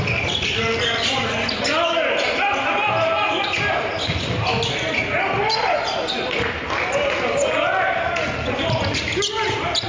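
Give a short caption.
Basketball scrimmage sound in a large gym: indistinct voices of players calling out, with a basketball bouncing on the hardwood in sharp knocks, all echoing in the hall.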